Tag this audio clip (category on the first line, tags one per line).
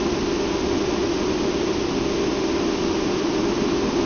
Soundscapes > Nature
artistic-intervention
sound-installation
raspberry-pi
nature
weather-data
field-recording
natural-soundscape
alice-holt-forest
soundscape
phenological-recording
Dendrophone
data-to-sound
modified-soundscape